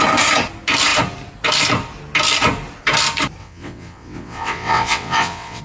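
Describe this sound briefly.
Hand socket ratchet on an extension clicking as it turns a front suspension bolt.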